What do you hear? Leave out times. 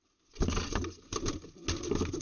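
A pigeon beating its wings and scuffling against the walls and nesting straw of a nest box while a barn owl attacks it, in about eight separate bouts of loud flapping with quiet gaps between.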